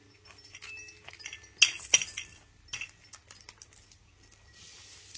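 Hanging plastic baby play-gym rattle toy jingling and clinking as a puppy mouths and bats at it. The loudest burst of rattling comes about two seconds in.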